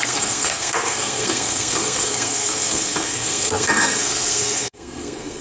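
Fenugreek leaves, potatoes and tomato sizzling in oil in a steel kadhai, stirred with a metal spatula that scrapes and clinks against the pan now and then. About a second before the end the sound cuts off suddenly, leaving a fainter hiss.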